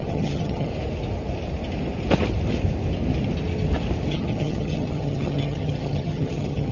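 Wind rumbling over the microphone of a moving bicycle, with tyre and rolling noise. A sharp click comes a little over two seconds in, and a fainter one at about four seconds.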